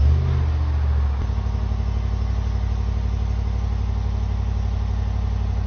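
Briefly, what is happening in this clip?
2019–2021 Ram 1500's 5.7 L Hemi V8, heard at the tailpipes through the stock muffler and resonators.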